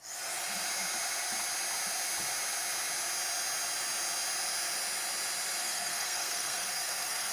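Embossing heat tool switching on and running steadily, its fan blowing with a faint high whine, as it melts a thick layer of embossing powder.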